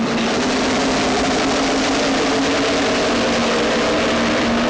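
NASCAR stock cars' V8 engines running loud at a steady, even pitch.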